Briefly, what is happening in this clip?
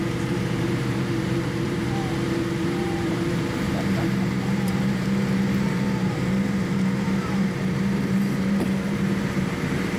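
Cabin noise inside a Boeing 787 on the ground: a steady engine and airflow hum.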